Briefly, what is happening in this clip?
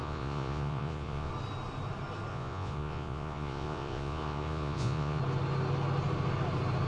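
Engine drone and road noise heard inside a vehicle's cab while cruising at about 40 mph.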